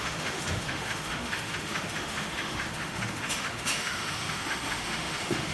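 Automatic compressor welding machine running on a factory line: a steady mechanical rattle with fast, even ticking. A few sharp clicks stand out, one near the start and two close together past the middle.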